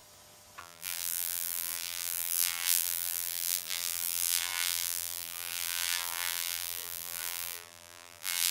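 Airbrush spraying paint: a hiss of air that starts about half a second in, swells and eases in short passes as the trigger is worked, stops briefly near the end and starts again.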